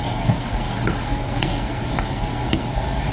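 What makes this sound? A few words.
knife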